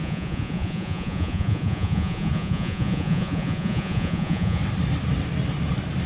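Loaded CSX coal train passing close by at a grade crossing: a steady, heavy low rumble of the train rolling on the rails.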